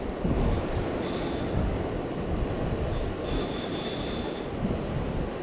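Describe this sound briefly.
Wind and surf rumble on the microphone while a Daiwa BG MQ 8000 spinning reel is cranked against a hooked fish.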